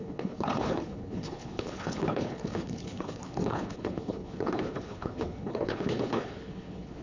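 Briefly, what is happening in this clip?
Irregular knocks, clatter and rustling of handling work, over a steady machine hum.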